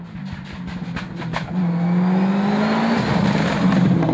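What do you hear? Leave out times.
Opel Adam rally car's engine revving hard under full acceleration, its pitch climbing in each gear and dropping at each upshift, over several stretches as the car drives past.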